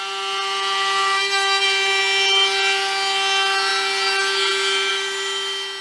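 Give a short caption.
CNC router spindle running a surfacing cutter across a glued-up mahogany board to skim it flat: a steady whine of several tones over the hiss of wood being cut.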